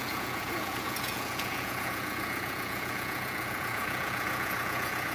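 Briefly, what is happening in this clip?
Light dump truck's diesel engine idling steadily, with scattered sharp clicks and knocks of a metal bar working the stones and gravel around the front wheel.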